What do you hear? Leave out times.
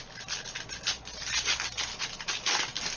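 Plastic or foil packaging crinkling and tearing in repeated short, sharp bursts, the rustle of wrapped card packs or boxes being handled.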